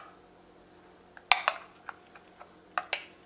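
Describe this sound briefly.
Metal spoon clinking against a glass bowl while scooping out a creamy sauce, in a run of sharp clinks grouped in clusters.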